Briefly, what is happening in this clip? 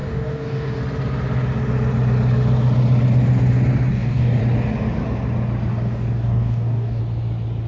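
Classic heavy trucks driving past one after another, their diesel engines running.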